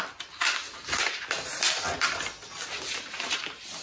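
Sheets of copy paper being folded and creased by hand: soft rustling with a few short, sharp crackles in the first couple of seconds.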